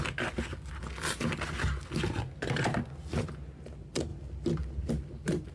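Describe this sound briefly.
Hands tearing and crumbling a dry, cracked purple slime in a tub, making rapid, irregular crackling and crunching. It opens with a short wet squelch of water-soaked slime squeezed in the hand.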